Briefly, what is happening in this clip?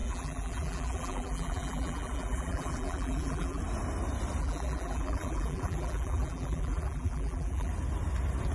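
Helicopter in flight, heard from on board: a steady rushing noise of engine, rotor and wind.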